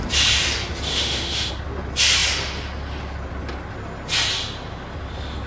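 Stopped dump truck idling with a low rumble, broken by four short hisses of air from its brakes.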